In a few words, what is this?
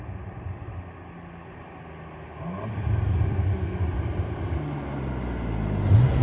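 car exhaust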